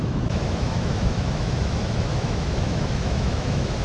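Fast-flowing river water rushing over rocks: a loud, steady rush with a deep rumble, turning brighter and fuller about half a second in.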